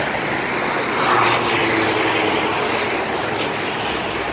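Road traffic going past on a busy multi-lane street, one vehicle passing close and loudest about a second in, its engine note falling slightly as it goes by.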